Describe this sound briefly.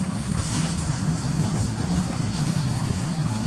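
Steady low background rumble with faint high ticking above it.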